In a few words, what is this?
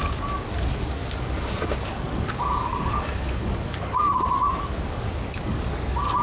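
bird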